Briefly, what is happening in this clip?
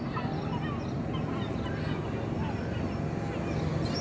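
A colony of seagulls calling, with many short, overlapping cries at once.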